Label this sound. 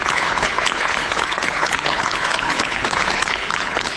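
audience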